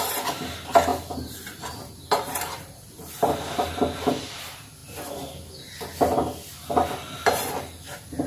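Spoon scraping and knocking against a frying pan in irregular strokes while stirring dry flour as it roasts on the stove.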